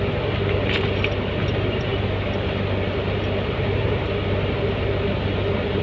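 A motor or engine running steadily with a constant low hum, with a couple of faint clicks about a second in.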